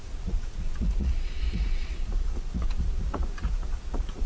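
Marker writing on a glass lightboard: short faint taps and clicks of the tip on the glass, with a brief scratchy squeak about one and a half seconds in, over a steady low hum.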